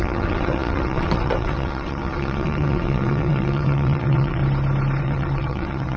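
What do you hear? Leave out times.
An engine starts abruptly and settles into a steady idle.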